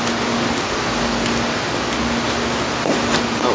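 Steady background hiss with a faint hum. About three seconds in comes a single sharp knock, then a few light clicks, as a person shifts and settles in a folding lawn chair.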